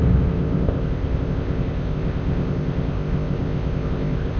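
Cabin sound of a Mini John Cooper Works GP2 on the move: its turbocharged four-cylinder engine holds a steady note under a constant road and tyre rumble.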